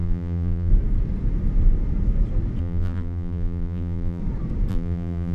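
Steady low rumble of a jet airliner's cabin as the plane rolls on the ground, engines and wheels heard through the fuselage, with a short steady tone near the end.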